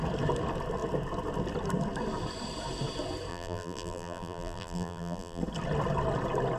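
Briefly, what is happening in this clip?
Scuba diver breathing through a regulator underwater: a short hiss of inhalation.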